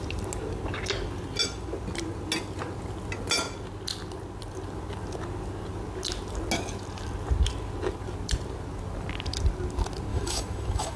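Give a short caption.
Eating sounds: a metal spoon clinking against a small glass bowl and plate, with biting and chewing on a bread roll.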